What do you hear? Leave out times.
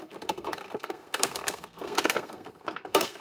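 Clear plastic bag crinkling and crackling in many quick irregular bursts as it is handled and pulled at to free a toy figure from it.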